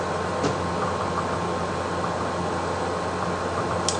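Steady low hiss of room tone, with a single faint click about two-thirds of a second in.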